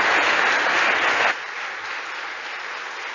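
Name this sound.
applause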